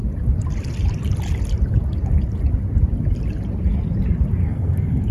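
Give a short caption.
Small waves of calm seawater lapping and trickling at the water's edge, with scattered light splashes over a steady low rumble.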